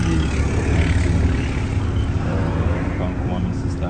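Steady low rumble of a car, heard from inside its cabin, with a man's voice speaking a few words near the start and again past the middle.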